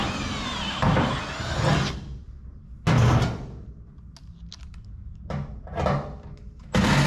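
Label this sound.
cordless drill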